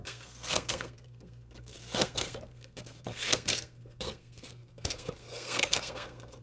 Sound effects > Objects / House appliances
Cutting paper with scissors. Recorded on Zoom H6 and Rode Audio Technica Shotgun Mic.